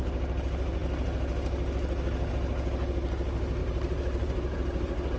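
A sailing yacht's engine running steadily as the boat motors along, a low, even throb.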